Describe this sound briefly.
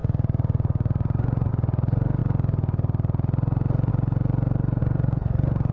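Bajaj Dominar 400's single-cylinder engine pulling the motorcycle up a loose dirt and gravel track.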